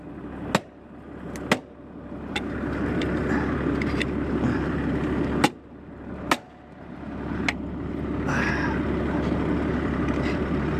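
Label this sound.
tractor engine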